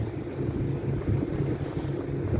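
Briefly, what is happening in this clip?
Small fishing boat running steadily under engine power, with wind buffeting the microphone and the hull moving through light chop.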